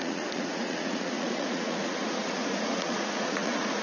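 Swollen, muddy floodwater rushing and churning over a submerged bridge, a steady, even hiss of fast-flowing water.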